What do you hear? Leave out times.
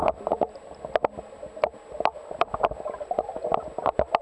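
Underwater gurgling and crackling, muffled as heard through a waterproof camera housing, with a faint steady high whine above it.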